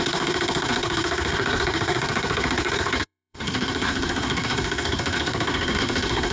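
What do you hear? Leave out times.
Retrol SE-02 horizontal stationary model steam engine running steadily under load, driving a small piston water pump that circulates water through a copper water feature.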